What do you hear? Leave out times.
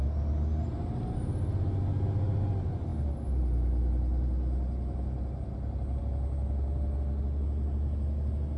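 Engine and drivetrain of a MAZ-203 city bus heard from inside the cabin while it drives, with road noise.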